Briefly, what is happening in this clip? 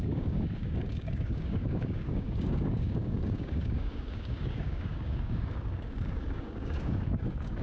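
Wind buffeting the microphone of a camera riding with a mountain bike on a dirt trail, a steady low rumble mixed with tyre noise on dirt. Scattered short clicks and rattles from the bike run through it.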